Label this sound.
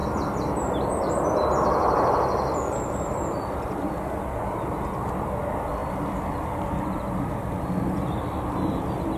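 jet aircraft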